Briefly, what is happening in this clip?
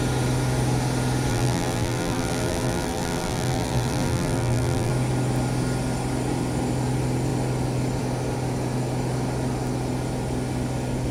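A truck's engine running steadily nearby, a loud, unbroken low drone that slowly gets a little fainter.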